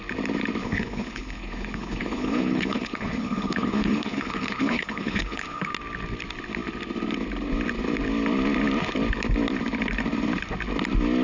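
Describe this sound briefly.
Yamaha dirt bike engine revving up and down over and over as it is ridden hard, with frequent sharp knocks and clatter from the bike bouncing over rough ground.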